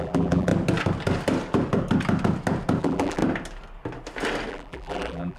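Putty knife chipping and prying at a layer of ice on the plastic floor of a refrigerator's bottom freezer: ice built up from a frozen drain line. Rapid knocks, several a second, for about three and a half seconds, then fewer and quieter.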